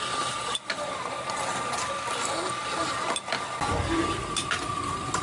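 An oil filter seaming machine running with a steady whine, with a few sharp metallic clicks and knocks as the housing is worked. A lower rumble comes in about three and a half seconds in.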